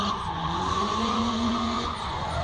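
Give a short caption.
A drift car's engine at high revs, its pitch falling and climbing again several times with the throttle, over the steady hiss of the tyres skidding sideways.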